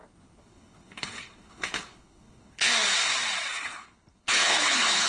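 Tecumseh 110 V electric starter motor, running free off the engine, switched on twice for about a second each time: a loud, high whir whose lower hum slides down in pitch during each run. Two faint clicks come before the first run. The motor now turns after being taken apart and reassembled.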